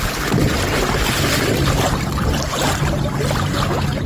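Wind buffeting the microphone over small waves splashing and lapping against a kayak's hull, with one louder splash about half a second in.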